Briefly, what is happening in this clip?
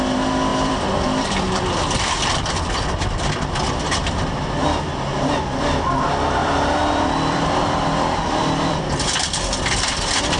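Folk-race car's engine, heard inside the caged cabin, revving hard and climbing in pitch through the gears again and again.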